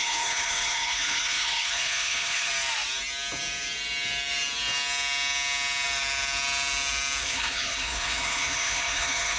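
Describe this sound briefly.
Electric hair clippers running steadily as they shave hair off a head.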